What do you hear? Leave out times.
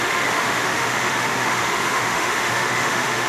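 Tractor engine running steadily, driving a rear-mounted mud-suction water pump through a pulley, with water gushing from the pump's outlet.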